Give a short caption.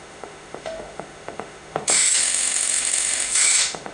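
Pre-start sequence from the Benedini sound card of an RC SU-100 tank model: a run of quick mechanical clicks, a few scattered clicks.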